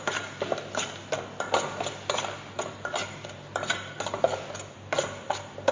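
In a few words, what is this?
spoon stirring pot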